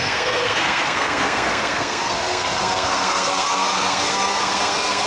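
Road traffic: a vehicle passes with a rush of noise about a second in, then a steady engine hum holds.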